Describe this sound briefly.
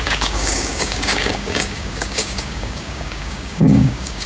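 Plastic packaging crinkling and rustling as PC parts are handled, in two longer spells, with a few light knocks in between.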